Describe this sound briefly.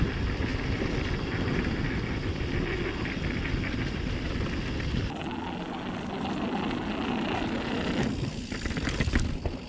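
Mountain bike rolling fast down a dirt trail covered in fallen leaves: steady tyre noise over dirt and dry leaves mixed with wind on the microphone, and a few sharp clicks and rattles from the bike over bumps.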